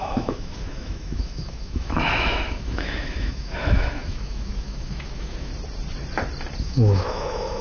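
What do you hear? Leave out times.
Steady high-pitched chorus of crickets, with a few irregular scuffs and rustles close by.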